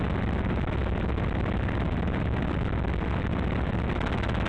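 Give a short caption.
Small piston helicopter in flight, heard from inside the cockpit: engine and rotor running as a loud, steady low drone that never lets up.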